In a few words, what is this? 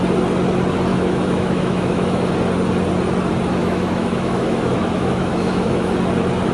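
barbell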